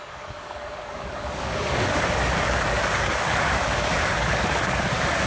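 Passenger train passing through the station at speed on the nearest track: a rush of wheel and air noise that builds over the first two seconds, stays loud, and falls away near the end.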